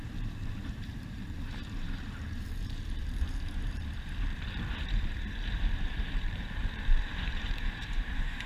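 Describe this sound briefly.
Wind buffeting the microphone, a steady low rumble.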